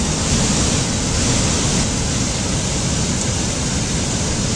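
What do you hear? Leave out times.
Small forest waterfall and stream cascading over rocks.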